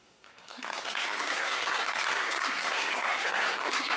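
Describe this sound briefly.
Audience applauding.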